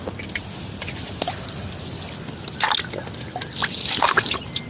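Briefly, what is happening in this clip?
Water splashing and sloshing in a clay pot as cleaned quail carcasses are dropped in and rinsed.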